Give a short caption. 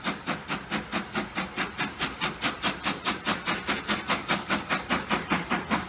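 LNER Thompson B1 class 4-6-0 steam locomotive 61306 approaching under steam.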